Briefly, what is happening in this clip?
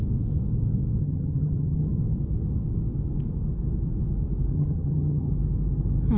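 Steady low rumble of a car's engine and tyres on the road, heard from inside the cabin while driving, with a few faint clicks.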